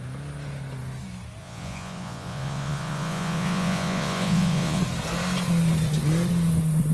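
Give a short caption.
Car engines running throughout.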